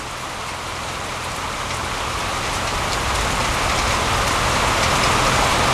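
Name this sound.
rain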